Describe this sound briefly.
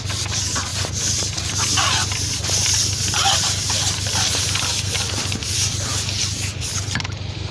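Light rubbing and small taps from a fishing pole being handled, over a steady low hum.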